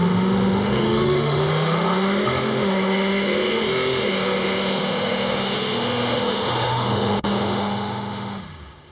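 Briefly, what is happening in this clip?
Muscle car engine revving hard and held high through a burnout, the rear tyres spinning on the pavement.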